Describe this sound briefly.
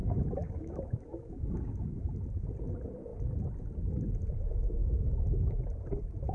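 Muffled underwater sound picked up by a camera in its waterproof housing while submerged: a low rumble of water moving against the housing.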